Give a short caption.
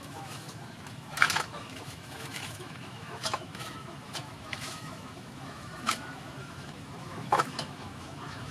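Intermittent light taps and clinks of a spoon and ingredients going into a metal mixing bowl as a salad is assembled.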